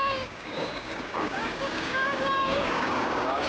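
Toddlers' high-pitched voices babbling and calling out in short wordless bursts, once at the start and again around the middle, over a steady hiss.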